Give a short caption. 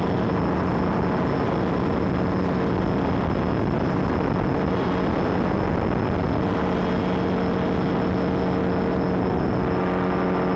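Weight-shift microlight trike's engine and propeller droning steadily with air rushing past.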